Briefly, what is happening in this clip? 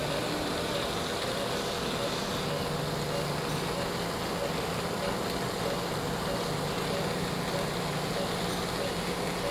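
Steady low mechanical hum with a hiss and a faint high whine, the running background noise of operating-room equipment, unchanging throughout.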